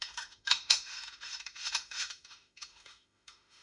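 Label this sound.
flask cap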